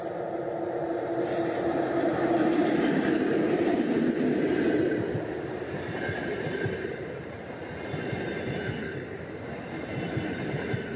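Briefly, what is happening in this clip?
An EP2K electric locomotive hauling a double-deck passenger train passes at speed.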